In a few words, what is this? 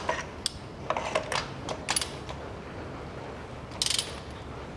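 ratchet wrench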